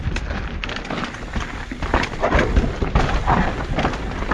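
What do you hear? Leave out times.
Mountain bike riding down a dirt and stone singletrack: tyres crunching over the ground, with frequent rattles and clicks from the bike.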